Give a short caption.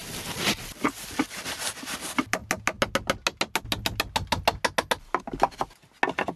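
Claw hammer driving nails into reclaimed pallet boards.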